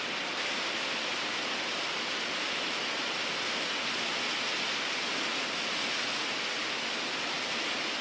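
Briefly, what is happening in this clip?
Heavy rain pouring down, a loud, steady hiss that holds even throughout.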